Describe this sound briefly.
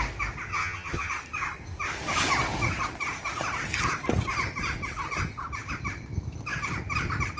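Newly lit campfire of split kindling over a fire lighter, burning with a steady dense crackle and a few sharper pops.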